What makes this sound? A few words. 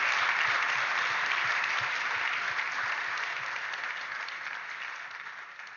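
audience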